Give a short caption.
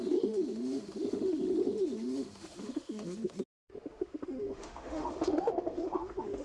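Pigeons cooing.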